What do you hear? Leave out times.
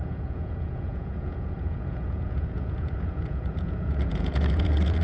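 Motorcycle engine running under way, its revs rising and falling through a series of bends, over a steady low drone.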